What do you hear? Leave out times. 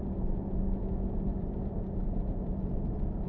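A motor vehicle's engine drones steadily under load on a long uphill pull, heard inside the vehicle over continuous road and wind noise.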